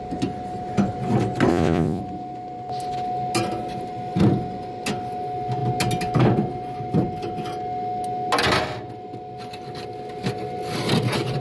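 Weber SmokeFire EX6 pellet grill running with a steady mechanical hum, with irregular knocks and rattles, the largest about eight and a half seconds in. The fire has choked out in the flame pot while the grill keeps feeding pellets.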